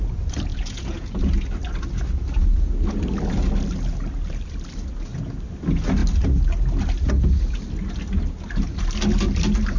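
Water slapping against the hull of a small open boat as it drifts, with wind rumbling on the microphone and a few knocks of fishing tackle against the boat.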